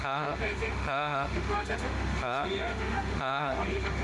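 A man's voice speaking briefly over a constant low hum, with another voice in the background whose pitch wavers rapidly up and down.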